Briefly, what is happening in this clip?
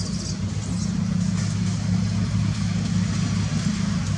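A steady low engine hum that grows gradually louder, as of a motor vehicle running nearby.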